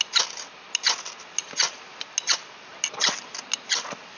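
Ferrocerium fire-starting rod scraped hard with a knife edge to throw sparks onto kindling: about a dozen quick, sharp scrapes, often in pairs, at an uneven pace.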